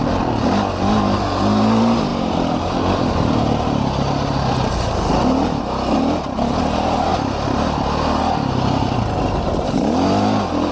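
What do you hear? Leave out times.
Dirt bike engine revving up and down continuously as it is ridden, its pitch climbing and dropping over and over with throttle changes.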